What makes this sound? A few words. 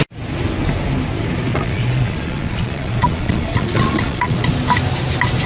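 mortar and pestle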